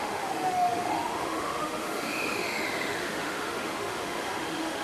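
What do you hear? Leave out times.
Taipei Metro C381 train's traction inverter whining as it pulls out.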